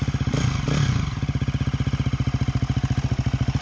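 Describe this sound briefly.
Enduro motorcycle engine: a few sharp knocks.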